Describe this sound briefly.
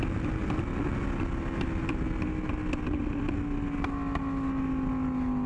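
Yamaha R1M's crossplane inline-four with an SC Project exhaust running at road speed, its pitch climbing and falling slowly as the throttle changes, over heavy wind and road noise.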